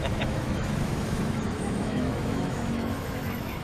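Moving jeepney heard from its rear step: a steady low rumble of engine and road noise amid city traffic.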